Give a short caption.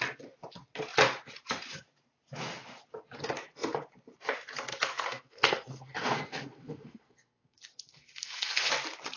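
Hockey card packaging being opened by hand: irregular bursts of crinkling, crackling and tearing of pack wrappers, with rustling and clicking of cards being pulled out and handled.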